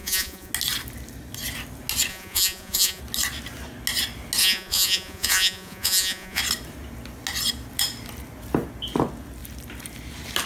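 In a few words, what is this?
utensil on bowl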